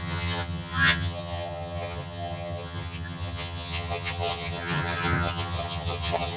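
A hand mixing thick, wet ground lentil-and-rice batter in a stainless steel bowl, just after water has been poured in. It makes many short wet slaps and clicks.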